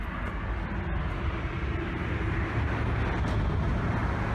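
Road traffic going by, an even hiss of tyres and engines that swells a little in the middle.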